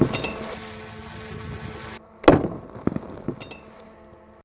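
A 12-gauge shotgun firing a solid lead slug: one very loud blast about two and a half seconds in, followed by a few light ticks of debris landing. Before the blast, faint scattered pattering of fragments falling.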